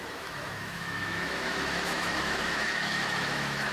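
A motor vehicle passing by, its engine growing louder to a peak about two and a half seconds in and then fading.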